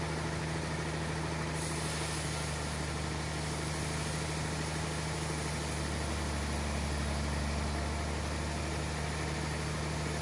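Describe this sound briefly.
Large band sawmill running and ripping a slab off a trembesi (rain tree) log: a loud, steady machine hum with the noise of the blade cutting through the wood.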